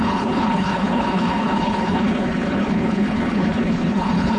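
A JR West 500 series Shinkansen train standing at the platform, its equipment running with a steady hum. A thin high whine cuts out about two seconds in and comes back near the end.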